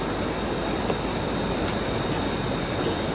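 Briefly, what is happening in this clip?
A steady high-pitched chorus of crickets and other insects, continuous and faint.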